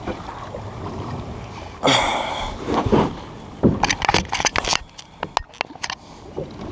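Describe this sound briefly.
Double-bladed kayak paddle stroking through the water.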